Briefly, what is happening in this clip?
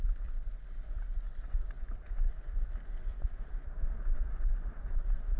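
Wind buffeting a helmet-mounted camera's microphone while a mountain bike rolls along a dirt trail, with a steady tyre rumble.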